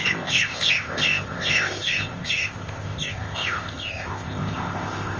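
A bird chirping in a quick run of short falling notes, about three a second, thinning out near the end, over a steady low hum.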